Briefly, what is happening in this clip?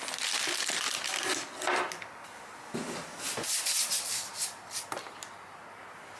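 Plastic grocery packaging rustling and crinkling as items are handled, with clicks and knocks of containers set down on a table, in three bursts with short pauses between.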